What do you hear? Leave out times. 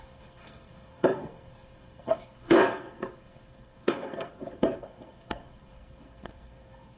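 Irregular knocks and clicks of screwdrivers being handled against a plastic toy tricycle and the tile floor, about eight in all.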